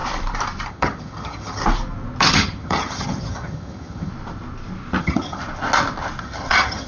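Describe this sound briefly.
Hands opening and handling a cardboard trading-card box and its packaging.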